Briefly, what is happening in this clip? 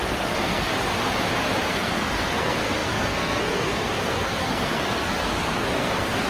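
Loud, steady, even rushing noise with no pitch and no change, switching on and off abruptly.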